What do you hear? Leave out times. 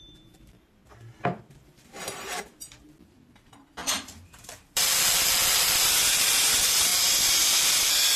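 A few light knocks of steel stock being handled.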